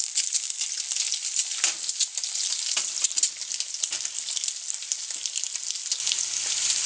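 Halved boiled eggs frying cut side down in hot oil in a non-stick pan: a faint sizzle with fine crackling, growing a little stronger near the end.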